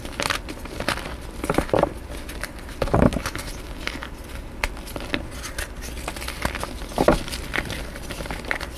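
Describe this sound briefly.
Hands crushing chunks of coloured chalk into powder: irregular crisp cracks and crunches as pieces snap, over a soft steady crumbling rustle.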